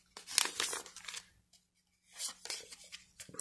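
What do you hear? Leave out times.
Scissors cutting open a trading-card pack, with the wrapper crinkling and tearing, in several short bursts.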